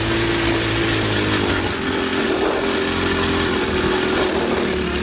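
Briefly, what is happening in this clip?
ATV engine running under way, its pitch rising and falling as the throttle opens and eases, with wind rushing over the microphone.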